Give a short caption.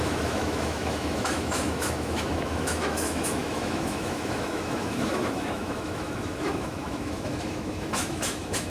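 Train rolling slowly, heard from on board: a steady low engine drone, with the wheels clacking over rail joints in short clusters.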